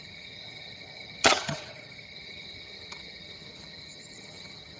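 A bow shot: a sharp snap as the string is released about a second in, and the arrow striking the target a quarter second later. Crickets chirp steadily throughout.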